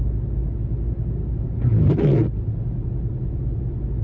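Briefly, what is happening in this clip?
Steady road noise inside a moving car on a wet road: tyre hiss and engine hum.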